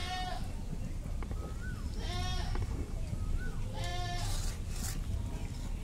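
Livestock bleating: four quavering calls, about two seconds apart.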